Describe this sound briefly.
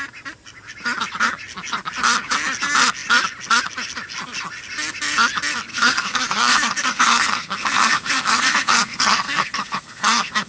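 A flock of domestic ducks quacking continuously, many short calls overlapping.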